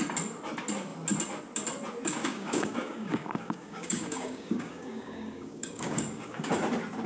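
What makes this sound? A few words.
dog claws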